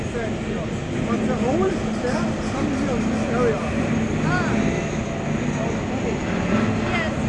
Soundscapes > Urban
Tagebau Welzow-Süd
In a barren land, an excavator rumbles and roars with its mechanical feast.
Field-recordinig, Hum